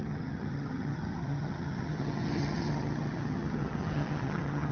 Soundscapes > Urban
voice 16 14-11-2025 car
Car, CarInTampere, vehicle